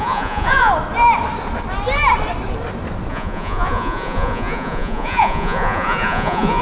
Tokyo, Arakawa, Higashinippori district - playground
kids playing in community playgroud